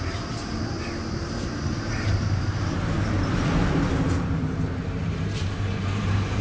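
A steady low motor hum, with a few faint clicks in the second half as a knife works a large fish on a wooden chopping block.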